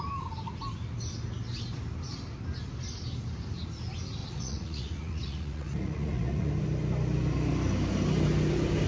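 Small birds chirping in quick short calls over a steady low traffic rumble. From about five and a half seconds in, a passing vehicle's engine grows louder, then cuts off suddenly near the end.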